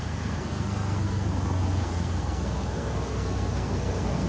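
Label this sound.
motor vehicle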